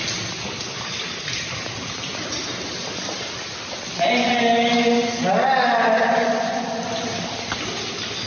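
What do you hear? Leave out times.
Steady patter of water dripping and falling like rain through a wet underground mine passage.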